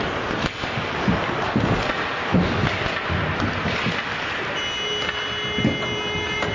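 Ice hockey play in an indoor rink: skates scraping the ice with scattered sharp clacks of sticks and puck. About four and a half seconds in, a steady high tone joins and holds.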